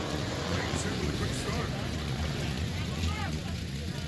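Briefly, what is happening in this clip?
Two vintage hot rods launching off a flag start and accelerating away down the drag strip, their engines revving up in pitch again and again through the gears, with crowd voices around. Later a hot rod engine runs loud and low close by.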